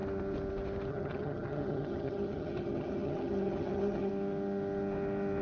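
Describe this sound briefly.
Motorboat engine running at a steady cruising speed, with wind on the microphone.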